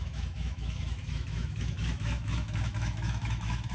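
Supercharged 6.2 L LT4 V8 of a C7 Corvette Z06 idling steadily, a low even pulsing rumble.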